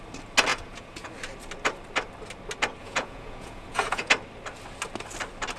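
Fire-service extension ladder being handled and rotated: irregular metal knocks, clanks and rattles, about one or two a second.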